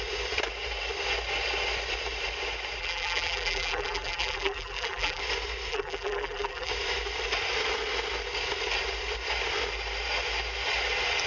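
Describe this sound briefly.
Skimmer iceboat's runners scraping and hissing steadily over snow-covered pond ice as it sails, with wind buffeting the microphone.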